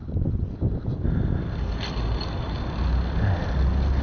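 Wind buffeting the microphone outdoors, an uneven low rumble, with a steadier hiss joining it about a second in.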